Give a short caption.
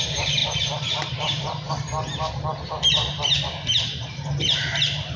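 A colony of fruit bats (flying foxes) squabbling.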